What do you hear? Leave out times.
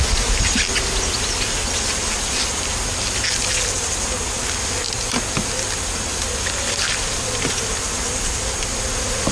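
Honeybees buzzing steadily around an open hive. Now and then there are short light clicks as the wooden frames are handled.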